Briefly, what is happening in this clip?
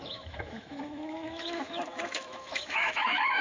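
Farmyard chickens.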